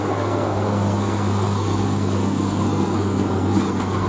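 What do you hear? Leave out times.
Heavy diesel truck traffic: a loaded Isuzu truck's diesel engine drones steadily as it passes.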